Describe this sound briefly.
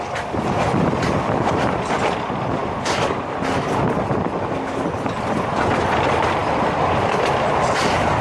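Narrow-gauge railway carriage rolling along the track.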